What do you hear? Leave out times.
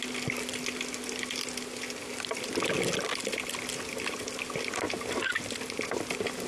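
Sound heard underwater: water gurgling and sloshing over a steady low hum.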